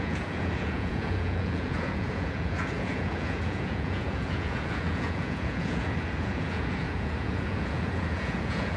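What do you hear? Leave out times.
Freight cars of a Norfolk Southern manifest train rolling past at close range.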